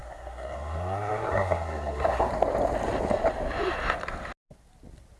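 Lada Niva's four-cylinder petrol engine revving under load as the 4x4 drives through snow, its pitch rising about half a second in. The sound cuts off abruptly about four seconds in, leaving only faint, much quieter noise.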